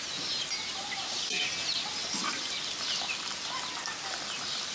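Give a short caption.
Chickens and small birds in a yard.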